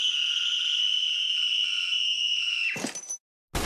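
A girl's high-pitched scream, held steady for about three seconds. It is followed by a short sharp click and, near the end, a loud burst of noise as the pistol comes out.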